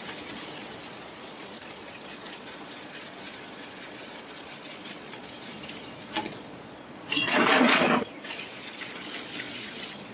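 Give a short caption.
Metal parts of a Pfaff 1245 sewing machine head clinking and rattling as its thread tension assembly is taken off by hand with a screwdriver.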